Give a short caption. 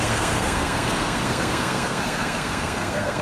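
Emergency-vehicle siren yelping.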